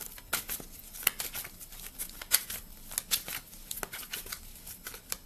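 A deck of tarot cards being shuffled by hand: irregular crisp snaps and rustles of cards slapping together, several a second.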